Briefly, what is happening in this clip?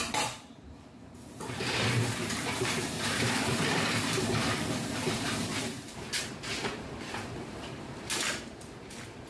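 Ceramic bowls and plates clinking and clattering as they are stacked and set into a metal wire dish rack, with metal ladles and utensils knocking against them.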